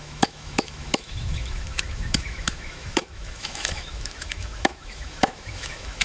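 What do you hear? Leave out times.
A knife chopping a snake into pieces on a round wooden chopping block.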